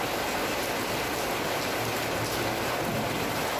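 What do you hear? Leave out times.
Steady rain falling on tree foliage, an even hiss with occasional sharper drop ticks.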